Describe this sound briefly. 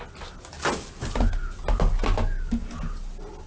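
Plastic shrink wrap crinkling and tearing as a sealed Panini Select trading-card box is unwrapped and opened by hand, with irregular sharp crackles and rustles.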